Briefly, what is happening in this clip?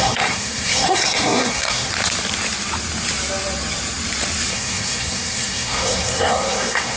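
A child's short vocal sounds, a few times, with the crinkle of a foil-lined paper packet being torn open and small plastic pieces clicking on a hard countertop.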